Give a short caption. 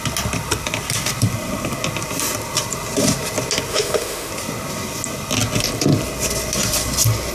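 Irregular small clicks and taps of hard plastic and metal as the Poqet PC palmtop's case is handled and worked on with a small screwdriver, with a few sharper clicks.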